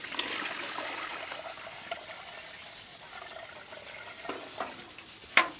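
Water poured from a stainless bucket into a canvas bucket shower, splashing for a few seconds from about half a second in. A few knocks follow, the sharpest near the end.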